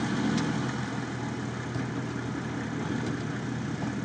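Engine of a modified Lada Niva off-roader idling steadily.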